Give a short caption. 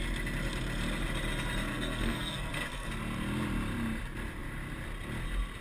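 MZ ETS 250 Trophy Sport's single-cylinder two-stroke engine running as the bike rides along, its revs climbing and dropping several times.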